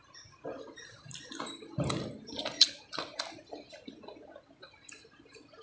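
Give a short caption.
Close-up wet chewing and lip smacks of a person eating a mouthful of curried greens and rice by hand, an irregular run of soft moist clicks.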